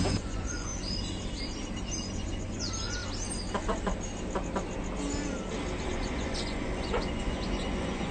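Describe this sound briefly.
Baby chicks cheeping faintly while they feed.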